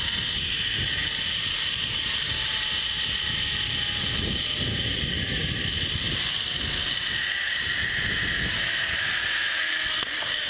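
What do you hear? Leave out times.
Zipline trolley pulleys running along the steel cable, with a whine that slowly falls in pitch, under heavy wind rushing and buffeting the microphone.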